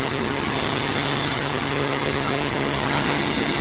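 Steady low drone of heavy diesel engines on a car ferry, with trucks boarding. About three seconds in, a deeper engine hum comes in and holds.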